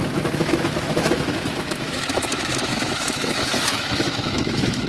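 Mahindra Yuvo 415 DI tractor's diesel engine running steadily while the tractor moves along on steel rail wheels.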